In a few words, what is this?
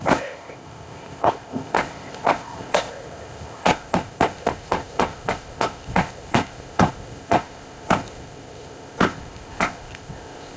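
tablet smashing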